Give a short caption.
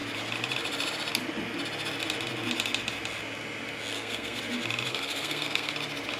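3D printer at work: its stepper motors sing in short tones that change pitch as the print head moves, over the steady hiss of its cooling fans.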